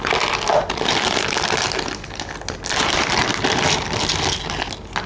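Small clear plastic zip bag of game pieces crinkling and rustling as it is handled, off and on, thinning out near the end.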